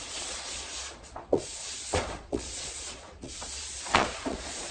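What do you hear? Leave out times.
Peel-and-stick wallpaper being handled and rubbed down onto a wall.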